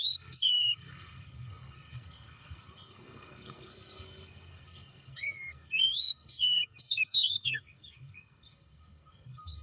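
Oriental magpie-robin singing loud, clear whistled notes that slide up and down: a short phrase at the start, then a run of about six whistles with softer chattering notes a little past halfway.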